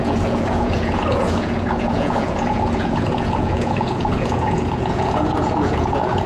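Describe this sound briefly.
Single-serve coffee maker brewing: a thin stream of coffee pouring and dribbling into a ceramic mug, over a steady low hum.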